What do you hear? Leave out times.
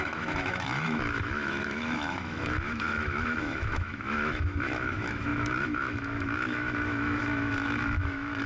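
Honda TRX450R racing quad's single-cylinder four-stroke engine under hard riding, revving up and down through acceleration and shifts, with repeated sharp knocks as the quad pounds over the rough track.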